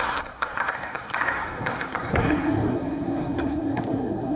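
Scattered clapping dying away, then a single thump a little over two seconds in, followed by a steady low hum that holds for about three seconds.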